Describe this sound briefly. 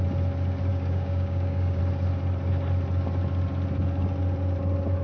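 A river cruise boat's engine running steadily at cruising speed, heard on board: a loud low hum with a steady higher-pitched whine above it.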